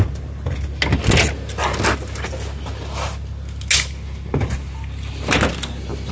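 Footsteps and scattered sharp clicks and knocks as a house door is opened, the sharpest click about four seconds in.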